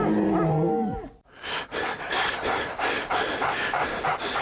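A wavering pitched sound that slides down in pitch and stops about a second in. It is followed by a dog's rhythmic panting, two or three quick breaths a second.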